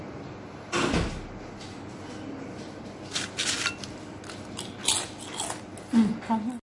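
Homemade fried potato chips crunching and crackling in short, sharp bursts: one just over half a second in, then a run of crisp crackles from about three and a half to six and a half seconds in.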